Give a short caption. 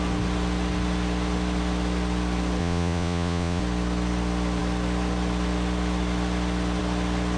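Steady low electrical hum with an even hiss underneath: mains hum in the audio equipment's feed.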